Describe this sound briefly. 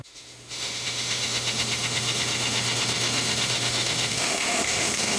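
Wood lathe spinning a wood-and-resin root vase while a gloved hand holds a rag against the turning surface to finish it.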